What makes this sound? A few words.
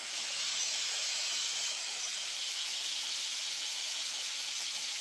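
ambient noise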